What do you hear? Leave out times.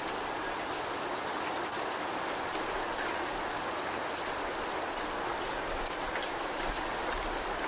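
Steady rain falling: an even hiss with many sharp, close drop ticks scattered through it.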